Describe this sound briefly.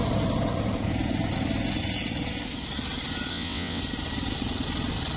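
Homemade circular saw bench running and ripping teak, a steady mechanical drone with the blade cutting through the wood.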